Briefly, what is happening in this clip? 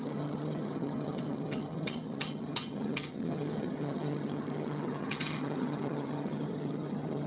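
Hand hammer striking a hot XC75 steel knife blade on an anvil, in short clusters of quick blows spread through, several leaving a high metallic ring. Under it the forge runs with a steady roar.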